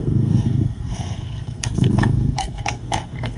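Domestic cat purring at close range, the purr swelling and fading about three times, with a few short scratches of a pin brush raking through its fur.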